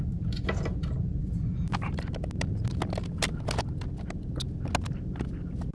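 Small clicks and taps of plastic and metal as the Xbox Series X's disc drive connectors are popped off and the drive is lifted out of the console, over a steady low hum. A sharp click comes at the start, and a quick run of light clicks and knocks follows from about two seconds in.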